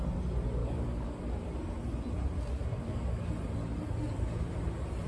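DE-class diesel-hydraulic locomotive's engine running with a steady low rumble while the train of coaches rolls past along the track.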